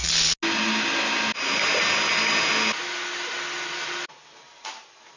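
A short rising whoosh cuts off about half a second in, then an Elegoo 3D printer runs with a steady whir of fans and motor hum until it goes quiet near the middle. Two light clicks follow as the flexible build plate is handled.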